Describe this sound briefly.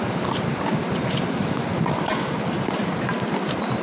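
Tennis balls struck by a racket during ground-stroke practice.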